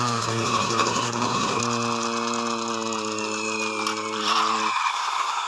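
Small plastic toy forklift rolling across concrete, its wheels and gears making a fast, continuous rattle. Under it a steady low drone holds and then stops about four and a half seconds in.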